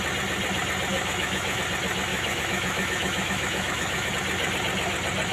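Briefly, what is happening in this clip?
An engine idling steadily, an even low drone.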